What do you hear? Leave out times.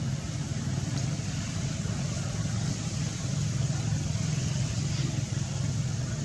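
A steady low engine drone, like a motor vehicle running nearby.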